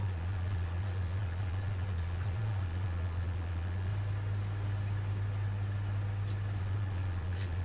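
Bendix 7147B washing machine running through its wash with a steady low hum.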